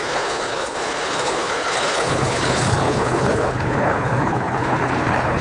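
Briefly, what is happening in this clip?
Diesel locomotive horn sounding two long blasts.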